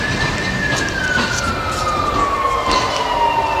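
A single high, thin whine gliding slowly down in pitch for about three seconds, then rising again just before the end, over a steady background rumble.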